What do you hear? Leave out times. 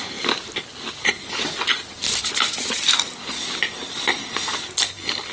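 Close-miked chewing of mouthfuls of a ciabatta breakfast sandwich: many small, irregular crunches and mouth clicks.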